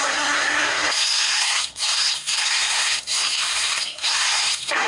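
Immersion hand blender motor whirring as it purées avocado in a plastic container. It runs steadily, then, from about a second in, in a string of short bursts with brief cut-outs at a higher pitch, and settles back to a steady, lower run near the end.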